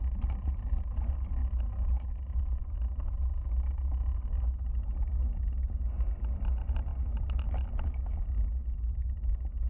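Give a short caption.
Wind buffeting a handlebar-mounted action camera's microphone as a mountain bike descends a rocky dirt trail, with the bike rattling over the rough ground.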